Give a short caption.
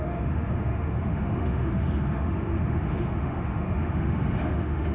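Steady engine drone and tyre and road rumble heard from inside a truck cab cruising at highway speed.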